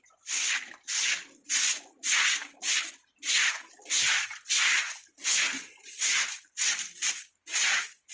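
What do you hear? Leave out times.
Stiff straw broom sweeping muddy water across a wet loft floor.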